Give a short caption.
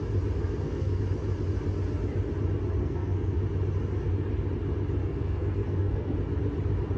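Meitetsu 6800-series electric train running out of a station, a steady low rumble of wheels and running gear heard from inside the front car.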